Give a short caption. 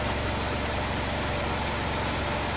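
Mini rice huller driven by a small single-cylinder engine running on LPG, both running steadily under load as the huller mills paddy.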